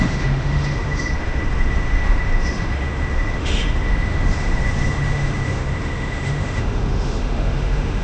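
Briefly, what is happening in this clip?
Steady low rumble of ship engines with busy harbour noise.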